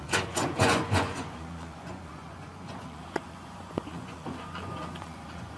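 Tracked hydraulic excavator's diesel engine running steadily under load while the bucket works wet mud. There are several loud rough scraping bursts in the first second and a half, then two sharp knocks about three and four seconds in.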